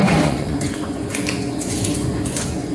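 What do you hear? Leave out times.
Two baby monkeys chewing and crunching puffed corn snacks, with many small clicks and crunches.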